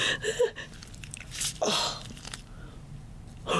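A woman's short breathy gasps and exclamations of disgust, three of them, the loudest about halfway through.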